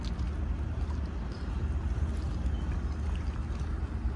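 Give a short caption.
Steady low marine engine rumble from the tug and boats working the barge on the river, with a few faint ticks and splashes of water over it.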